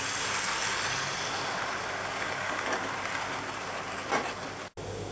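Model train running past on the layout track: a steady rush of wheels on rail and running noise as the coaches pass close by, with one sharp click about four seconds in and the sound cutting out for an instant just after.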